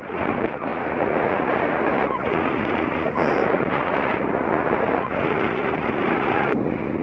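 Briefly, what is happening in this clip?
Airflow buffeting the microphone of a paraglider's flight camera in flight: a loud, rough rushing that rises and falls.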